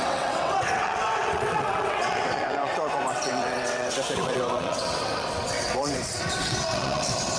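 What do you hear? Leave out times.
A basketball dribbled and bouncing on a hardwood court during live play, with repeated short impacts. Players' voices call out over it, and the whole echoes in a large gym.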